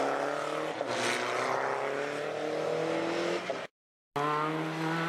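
Race car engine accelerating hard, its pitch climbing with a quick gear change about a second in. The sound cuts out for half a second near the end, then a race engine is heard climbing in pitch again.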